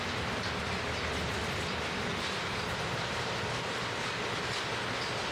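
Steady, loud industrial machinery noise with a faint scatter of small ticks on top.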